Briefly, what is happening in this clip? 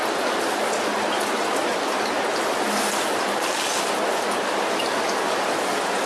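Steady rain falling, an even hiss.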